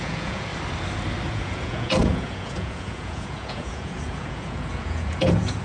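City bus running, heard from inside: a steady low rumble, broken by two loud sharp clunks, one about one and a half seconds in and another about five seconds in.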